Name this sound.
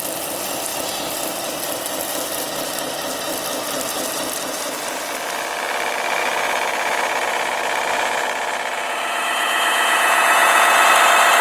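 truck engine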